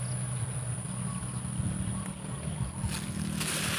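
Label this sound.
rooster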